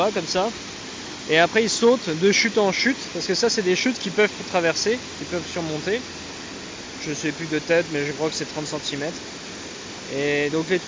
GME / Chermenil - Cornimont, France
Grand-Meix Electricité fait l'acquisition de la centrale de Cherménil en 1995.
19 October 2012, 09:30